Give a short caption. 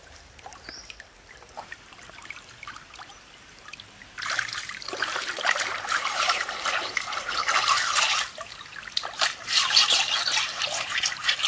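Water trickling in a shallow stream, with stretches of hands splashing and sloshing in the water.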